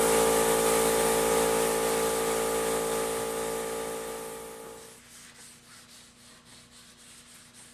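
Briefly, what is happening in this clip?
Gravity-feed paint spray gun spraying.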